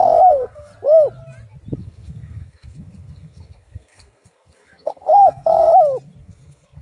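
Spotted dove cooing: a group of arching coos at the start and a second group about four and a half seconds in.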